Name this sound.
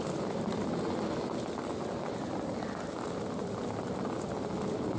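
rain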